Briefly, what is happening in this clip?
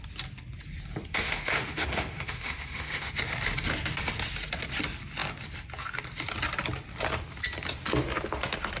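Paper banknotes and plastic binder pages and sleeves rustling and crinkling as they are handled.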